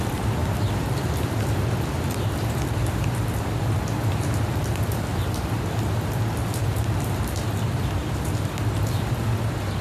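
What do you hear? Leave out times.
Rain falling, with many separate drops ticking sharply through a steady patter, over a steady low hum.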